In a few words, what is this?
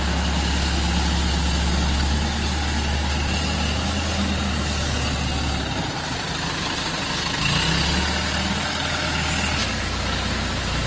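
crane engine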